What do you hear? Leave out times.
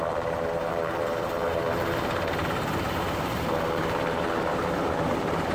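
UH-60 Black Hawk helicopters flying low overhead: a loud, steady rotor beat with the turbines' whine over it, from two helicopters at once.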